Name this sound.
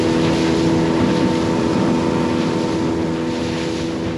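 boat motor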